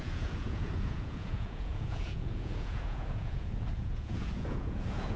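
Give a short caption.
Strong wind buffeting the microphone over rough seas, with waves washing and splashing against a boat's hull.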